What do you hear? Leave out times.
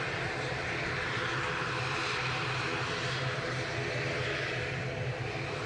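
ATR 72 turboprop's engines and propellers on the runway just after touchdown, with a steady low drone.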